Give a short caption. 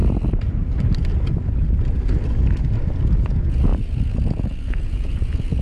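Mountain bike ridden along a dirt singletrack, heard from a chest-mounted camera: steady wind rumble on the microphone and tyre noise on the dirt, with frequent clatter and knocks from the bike over bumps.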